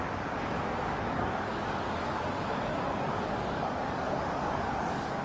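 Steady distant city traffic noise heard from high above the street: an even hiss and rumble with no separate events.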